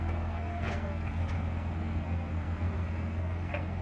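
Caterpillar hydraulic excavator's diesel engine running steadily while the machine digs. Two sharp knocks come through, about a second in and near the end.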